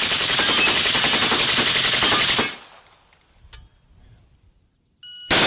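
Full-auto gunfire: a long burst of about three seconds from a Krebs Custom AK-pattern rifle, fired in rapid, evenly spaced shots. After a pause, near the end, a second rapid burst comes from a CZ Scorpion Evo.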